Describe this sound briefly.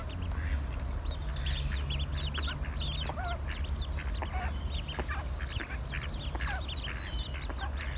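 A brood of mallard ducklings peeping constantly, many short high calls overlapping, over a steady low rumble.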